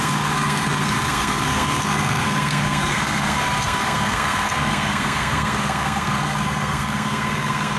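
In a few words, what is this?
tractor engine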